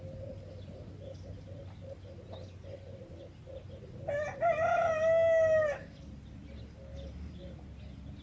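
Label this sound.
rooster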